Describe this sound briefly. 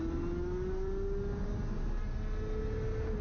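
Rotax Max Senior 125 cc single-cylinder two-stroke kart engine at racing speed, heard from onboard the kart. Its pitch climbs along the straights and drops off several times as the driver lifts for the corners.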